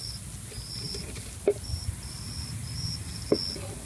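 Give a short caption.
Short, high-pitched chirps repeating on and off.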